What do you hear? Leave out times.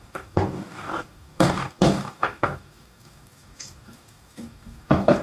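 Metal spoon knocking and scraping against a ceramic dish as thick yogurt salad is spooned out.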